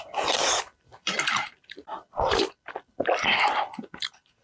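Close-miked eating sounds: broth sipped from a wooden spoon and chewing, in about four short bursts with quiet gaps between them.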